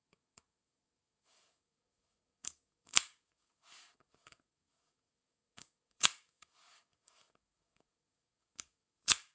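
Blocks of 5 mm neodymium magnet balls snapping together as the separating card is pulled away: three loud, sharp clacks about three seconds apart, each with a lighter click about half a second before it.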